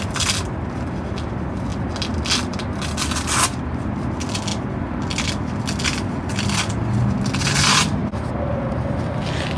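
A series of short scraping, rustling strokes, like wiping and handling with a rag or paper during cleanup, the loudest about three and a half and seven and a half seconds in, over a low steady hum.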